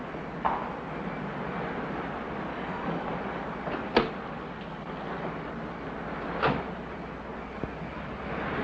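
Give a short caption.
Doors shutting, a car door among them: a few sharp clunks.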